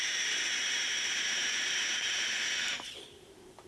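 Vape draw on a Wotofo Flow sub-ohm tank: air is pulled through its airflow slots past the firing coil as a steady hiss for about three seconds, then it stops.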